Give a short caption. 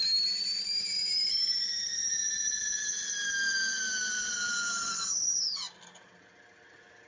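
Drill press spinning a reamer through a bolt hole in a Harley 45ci flathead cylinder head, on a press whose lowest speed is faster than reaming wants.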